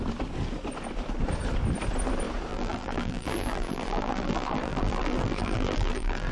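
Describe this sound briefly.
Mountain bike descending a rocky singletrack: knobby tyres crunching over loose rock and gravel, with the bike rattling and knocking over the bumps and wind rumbling on the microphone.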